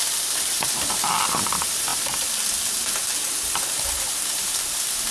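Onions and bell peppers sizzling in a frying pan: a steady hiss with scattered small pops and crackles.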